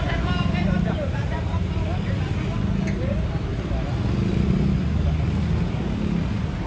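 Roadside location sound: a steady low rumble of passing traffic, with people's voices talking faintly in the background.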